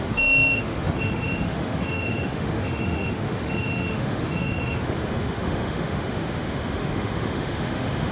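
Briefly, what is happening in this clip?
Vehicle reversing alarm beeping.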